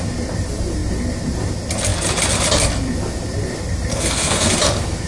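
Industrial lockstitch sewing machine setting in a suit sleeve, its motor humming steadily, with short runs of stitching about two seconds in and again just past four seconds.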